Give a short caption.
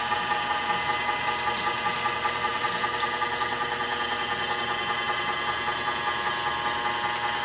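Hand file scraping the thin sheet-metal edge of a kerosene lamp's wick dome in short, scratchy strokes to deburr the freshly ground opening, over a steady machine hum.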